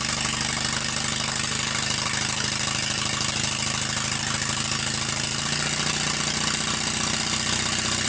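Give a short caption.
Stuart Sirius model steam engine running steadily on compressed air, with a hiss of exhaust air.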